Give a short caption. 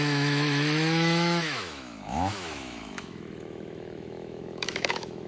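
Stihl MS 180 C-BE single-cylinder two-stroke chainsaw at full throttle cutting through a large log round, its pitch wavering under the load.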